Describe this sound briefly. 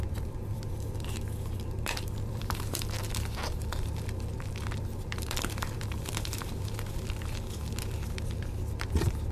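Hands squeezing and crumbling soft blocks of gym chalk topped with starch and holi powder.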